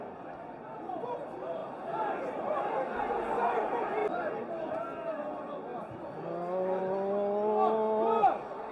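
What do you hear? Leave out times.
Football stadium crowd noise from the home fans.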